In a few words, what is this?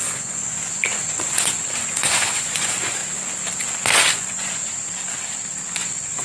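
insect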